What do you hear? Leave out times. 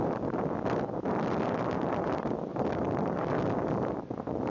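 Wind buffeting the microphone on a moving boat: a loud, rough rushing that swells and dips unevenly.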